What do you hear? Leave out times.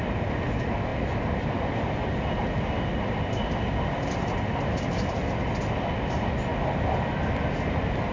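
Steady running noise of a Taiwan High Speed Rail 700T electric high-speed train heard from inside the passenger cabin while travelling at speed: an even, unbroken low rumble with a faint high whine above it.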